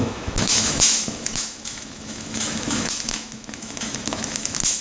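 Wood fire of sticks and kindling crackling in an open fireplace grate: sharp pops and snaps at irregular intervals over a low steady hiss.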